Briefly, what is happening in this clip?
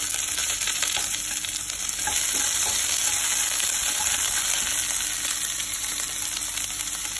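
Chopped vegetables (bell peppers, onions, broccoli, corn) sizzling steadily in a little hot oil in a nonstick pan, with light clicks and scrapes of a spatula stirring them.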